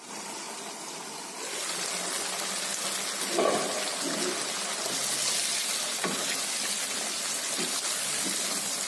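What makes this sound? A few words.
frying food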